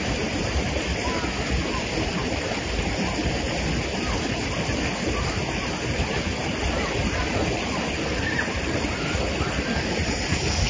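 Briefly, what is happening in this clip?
Steady rush of river water flowing over rocky shallows.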